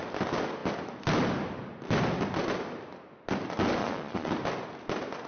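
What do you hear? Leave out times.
Mascletà firecrackers (masclets) going off in a dense, rapid barrage of loud bangs that run together.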